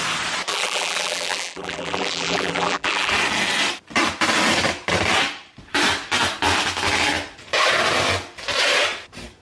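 Brown packing tape being ripped off the roll and pressed down over cardboard box flaps, in repeated rasping pulls. The pulls are about a second long at first, then come shorter and quicker.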